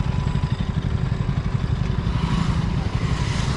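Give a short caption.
KTM RC 200's single-cylinder engine running steadily at low revs, a fast pulsing exhaust note.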